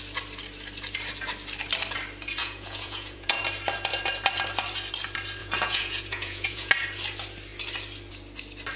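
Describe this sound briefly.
Steel utensils scraping and clinking against a large steel plate as a thick, ghee-rich laddu mixture is worked and pressed flat with a steel bowl. Several of the scrapes squeak.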